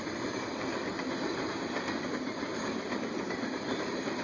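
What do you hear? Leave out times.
Freight train of tank cars rolling steadily past at speed, a continuous rumble and clatter of steel wheels over the rail joints.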